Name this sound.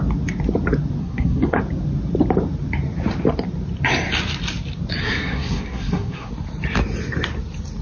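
drinking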